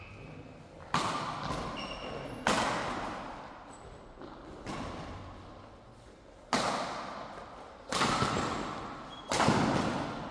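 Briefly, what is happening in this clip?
Badminton rackets hitting the shuttlecock in a doubles rally.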